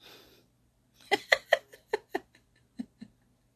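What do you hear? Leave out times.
A woman chuckling: a short breath.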